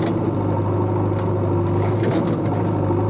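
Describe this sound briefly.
Steady engine idling sound, unbroken and even, with a few faint light clicks over it.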